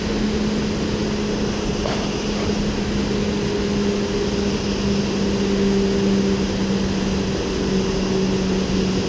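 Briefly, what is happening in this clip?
Bow-mounted electric trolling motor running steadily, a low hum whose pitch sags slightly, over a haze of water and wind noise.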